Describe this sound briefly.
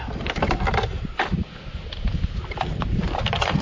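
Pliers and gloved hands working the metal terminal nuts on a hard plastic electrical housing: irregular clicks, knocks and scrapes.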